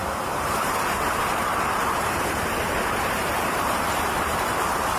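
Wind blowing through tall feathery grass: a steady rushing that swells about a second in.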